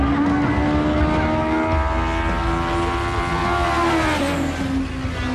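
Race cars at full throttle on a drag run. A high-revving engine holds a high, slowly rising pitch, with a low rumble underneath, and its pitch drops away about four and a half seconds in.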